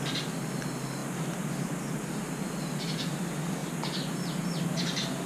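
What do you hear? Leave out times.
Birds chirping in short, high, scattered calls, a few of them gliding, over a steady low hum.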